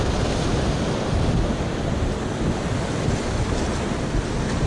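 Sea surf washing and breaking against rocks, a steady rushing noise, with wind buffeting the microphone and adding a low rumble.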